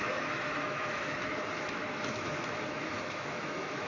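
Model electric passenger train rolling along the track, its motor and wheels running steadily and fading slightly as it moves away. Behind it is the steady noise of a busy exhibition hall.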